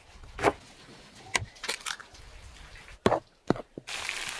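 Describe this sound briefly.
Kitchen knife chopping on a wooden cutting board in sharp knocks.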